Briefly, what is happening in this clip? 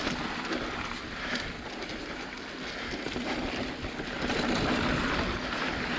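Mountain bike riding fast down a dry dirt trail.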